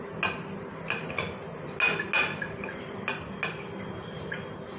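Light metallic clinks from a stainless steel plate as dough is pressed and spread on it by hand, about seven scattered taps with the two loudest close together about two seconds in.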